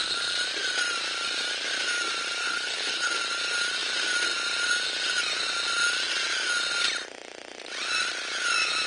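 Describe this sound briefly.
Small electric motor and plastic gear train of a Lego Technic eight-legged walking robot running, a steady high whine that wavers slightly in pitch.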